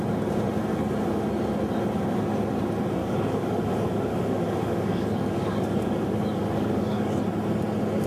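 Steady cabin noise of an airliner in flight: an even rush of air and engines with a low drone under it, unchanging throughout.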